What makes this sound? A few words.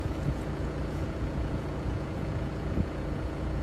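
car engine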